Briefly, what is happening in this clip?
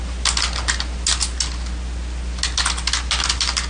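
Typing on a computer keyboard: faint, quick key clicks in about five short runs with brief pauses between them.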